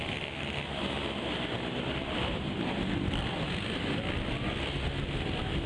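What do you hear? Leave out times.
Racing quad ATV engines running and revving around a dirt track, their pitch rising and falling as the riders accelerate and back off.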